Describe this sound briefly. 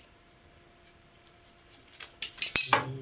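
A steel bolt and small metal parts clinking as they are handled and fitted into a white plastic plate.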